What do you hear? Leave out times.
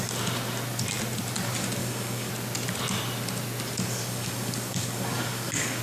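Laptop keyboard typing: scattered, irregular keystrokes, over a steady low hum.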